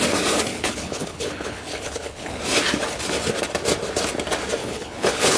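Waxed canvas rustling and rubbing as paracord is pulled through a pouch's drawstring hem, with a few louder scrapes about halfway through and near the end.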